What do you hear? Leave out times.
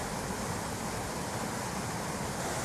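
Rain-swollen creek in flood, muddy water rushing and churning in a steady, loud rush.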